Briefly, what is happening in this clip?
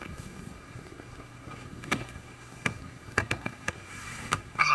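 Kittens mewing.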